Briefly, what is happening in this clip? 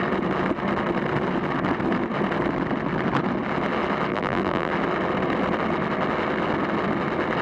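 Vehicle engine running steadily as it drives slowly along a dirt track, with an even engine drone and road and wind noise.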